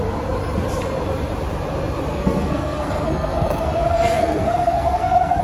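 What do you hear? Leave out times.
SMRT C151A Kawasaki–CSR Sifang metro train heard from inside the car, running through a tunnel.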